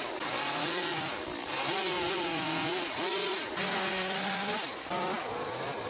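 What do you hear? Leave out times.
Stihl chainsaw engine revving up and down again and again as the chain cuts into a wooden log, dropping back briefly between cuts.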